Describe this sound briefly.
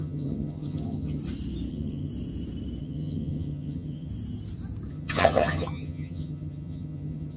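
A hooked fish thrashing and splashing at the water's surface. There are three short splashes.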